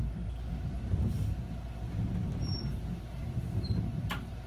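Steady low rumble heard inside the cab of an Echizen Railway ki-bo articulated light-rail tram while it stands almost still at a street crossing, with one sharp click a little over four seconds in.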